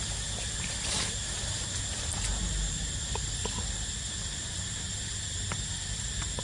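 Steady high-pitched drone of forest insects, with a low rumble underneath and a few faint scattered ticks.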